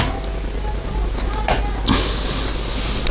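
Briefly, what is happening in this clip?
Argon glow starter of a fluorescent lamp circuit clicking irregularly, about a dozen sharp clicks, over a faint low steady hum.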